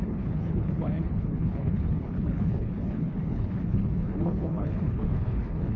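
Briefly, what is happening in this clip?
Wind rushing over the camera microphone during a tandem paraglider flight: a steady low rumble.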